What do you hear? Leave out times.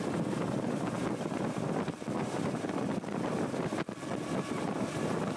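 Brasier racing car's engine running under way at speed, with wind buffeting the microphone.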